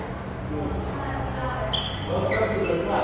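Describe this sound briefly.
Indoor sports-hall ambience: voices in the background, many short high squeaks and a few sharp thuds, echoing in the large hall.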